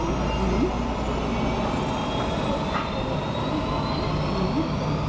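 Boeing 757-200 jet engine spooling up during start: a steady whine of several high tones, some slowly rising in pitch through the second half.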